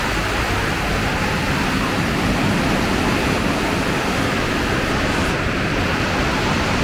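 Torrential monsoon rain pouring down onto a flat sheet-metal roof, a steady, dense rush of water without a break.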